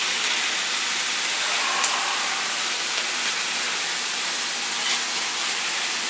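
Steady hiss of ground bison and onions sizzling in a cast-iron skillet, with sharp snips of kitchen scissors cutting open a plastic bag of broccoli florets: one about one and a half seconds in and a quick few about a second before the end.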